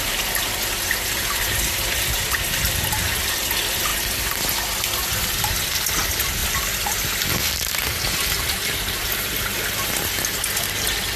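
Water pouring and trickling steadily into koi holding tanks, as from a tank's filter return, with one brief sharp click about two-thirds of the way through.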